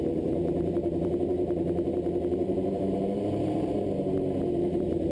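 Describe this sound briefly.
An engine running continuously, its pitch drifting slowly up and down with the revs.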